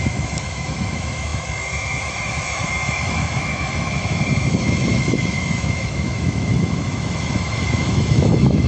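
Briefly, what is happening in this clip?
Airbus A320 airliner's twin jet engines running at taxi power.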